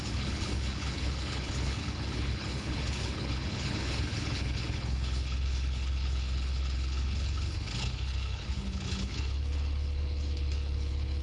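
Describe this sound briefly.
The Scania N230UD OmniCity double-decker's rear-mounted five-cylinder diesel engine, heard from inside the bus as it pulls away and drives along, with a deep low growl that rises and eases with the throttle.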